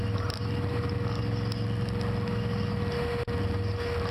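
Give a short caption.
Quad ATV engine running as it is ridden over a rough trail, its note rising and falling with the throttle.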